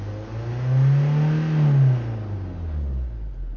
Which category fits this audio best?
Sound effects > Vehicles